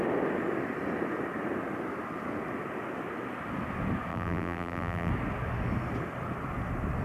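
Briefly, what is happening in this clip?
Jet engines of taxiing Boeing 737 airliners at low power.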